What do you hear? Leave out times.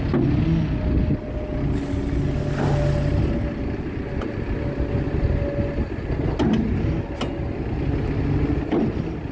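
Caterpillar 430F backhoe loader's diesel engine running under hydraulic load while the backhoe boom, bucket and hydraulic thumb are worked. Its pitch steps up and down with the load.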